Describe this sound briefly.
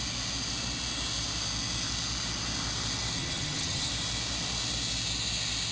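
Aircraft engines running on the airfield: a steady high whine over a lower drone.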